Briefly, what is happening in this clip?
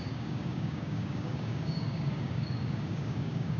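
Steady low outdoor background rumble, with a few short high chirps scattered through it.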